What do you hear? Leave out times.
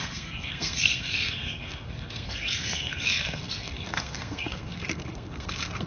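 Japanese Saanen-mix goat chewing a hand-fed tangerine: wet, uneven munching and smacking.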